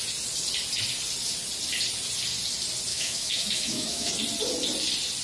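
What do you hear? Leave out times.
Cooking oil heating in a steel wok on a gas burner, hissing steadily with faint scattered crackles. A few short clunks of containers being handled are heard.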